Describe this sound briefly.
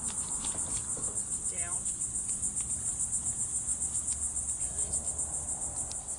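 A steady high-pitched insect chorus with a fast, even pulsing, over irregular splashing of a dog swimming and running through shallow water.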